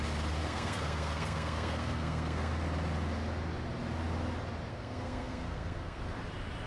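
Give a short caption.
Road traffic.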